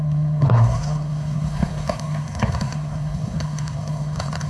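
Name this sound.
record player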